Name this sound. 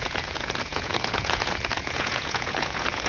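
rain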